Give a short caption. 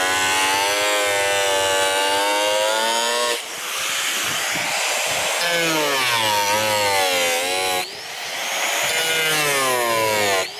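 Electric angle grinder cutting and trimming thermoformed acrylic sheet, its whine wavering up and down in pitch as the disc bites into the plastic, with a few brief dips where it eases off.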